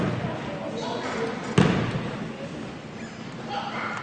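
A basketball bouncing twice on a gym floor, about two seconds apart, each bounce echoing through the gym.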